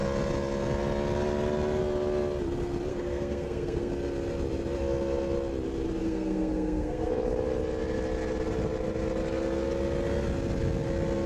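Sport motorcycle engine running at high revs, heard from the bike itself at speed with wind noise. Its note holds fairly steady, with a brief break about two seconds in and a small step up in pitch near seven seconds in.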